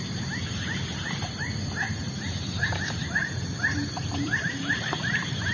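An animal calling over and over in short high chirps, two or three a second with brief pauses, over a steady high hiss.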